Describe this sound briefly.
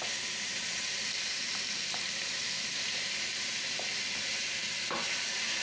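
Pork frying in a hot pan, a steady sizzle with a few clicks and taps of a spatula.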